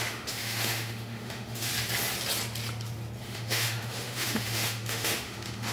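Shiny gold foil gift wrap being torn and crumpled as a present is unwrapped, in a run of crinkling surges, over a steady low hum.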